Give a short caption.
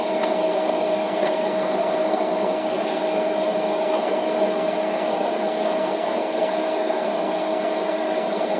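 Steady mechanical hum with one constant droning pitch, unchanging in level, with a few faint ticks now and then.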